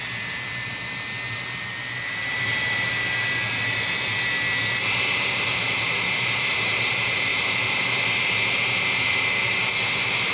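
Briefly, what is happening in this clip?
Turbojet of an Aermacchi MB-339 PAN jet trainer running on the ground: a loud, steady jet whine with high whistling tones over a hiss.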